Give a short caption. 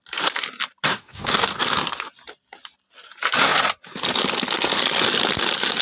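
Plastic snack packets crinkling and rustling as they are handled and shifted in a cardboard box, in irregular bursts with short silent gaps between.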